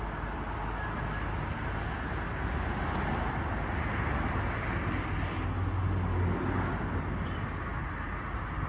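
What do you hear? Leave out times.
Intermodal freight train of container and swap-body flat wagons rolling past at close range.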